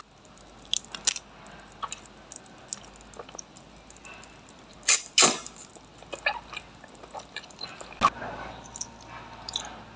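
Close-miked mouth eating sounds: a few sharp bites and crunches, the loudest two about four and a half seconds in, with small wet chewing clicks and lip smacks between.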